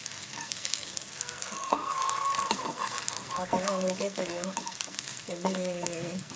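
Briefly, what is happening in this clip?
Chopped garlic sizzling in hot oil in a nonstick pan while it is stirred with a wooden spatula, sautéing until done.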